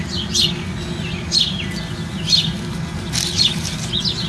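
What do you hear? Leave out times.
Small birds chirping repeatedly in short high notes over a steady low hum.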